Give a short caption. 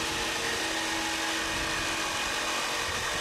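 Corded Makita jigsaw cutting through a wooden board.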